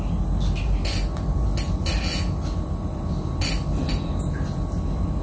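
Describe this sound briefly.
Irregular soft clicks and rustles of a bare foot rubbing a small dog's fur as it lies on a tile floor, about ten in all, over a steady low hum.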